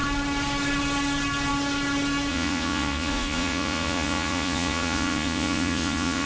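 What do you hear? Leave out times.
Turnigy SK4250 650KV brushless outrunner motor turning an 11x7 propeller at full throttle on a 4S battery, about 8,500 rpm.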